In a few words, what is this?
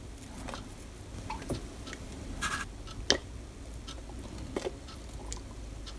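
herb shaker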